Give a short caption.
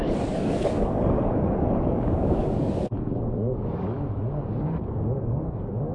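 Water sloshing and wind rushing over a waterproof action camera riding at the water's surface.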